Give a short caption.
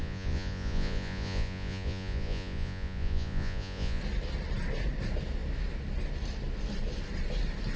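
Container freight train wagons rolling past at close range: steel wheels clicking and clattering over the rails with a steady low rumble from the bogies, loud throughout.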